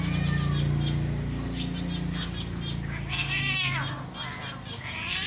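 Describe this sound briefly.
Orange cat meowing.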